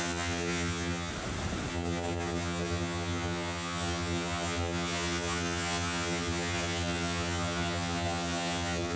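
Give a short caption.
Mediterranean surf breaking in the shallows and washing up a sandy beach.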